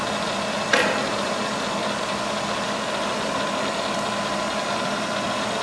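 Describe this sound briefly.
Bridgeport Series 1 vertical milling machine running, its 2 hp motor and variable-speed spindle head giving a steady mechanical hum.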